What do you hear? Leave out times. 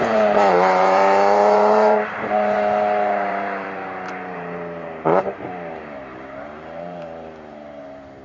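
BMW M3 E46's S54 straight-six through a titanium exhaust (mid-muffler delete pipe and rear silencer), revving hard up through the gears with rising pitch and drops at each upshift.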